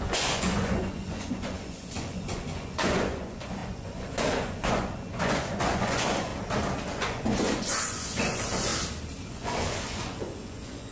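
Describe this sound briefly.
Aluminium-framed glass sliding-door panels being handled and fitted into their frame: an irregular run of knocks, clatters and scrapes of metal frame against frame.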